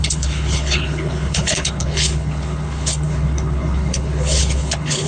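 Scattered small metallic clicks and taps of a bolt and socket being handled on a cordless impact gun, over a faint steady low hum.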